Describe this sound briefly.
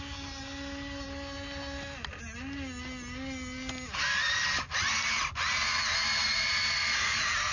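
Small electric motors of a radio-controlled toy excavator whining as the boom, arm and bucket move. The pitch steps up and down with each move, and the whine cuts out briefly a few times between moves.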